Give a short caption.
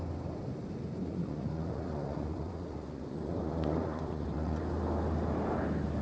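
Four-engine turboprop drone of a low-flying C-130 Hercules.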